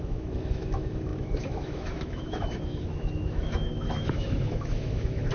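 Steady low rumble of wind and water lapping around a small aluminium boat, with scattered light clicks and knocks from the gear aboard.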